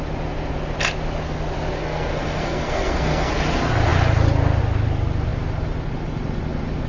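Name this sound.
vehicle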